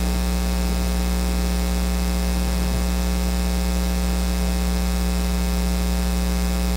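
Steady electrical mains hum with a buzzy stack of overtones, unchanging throughout.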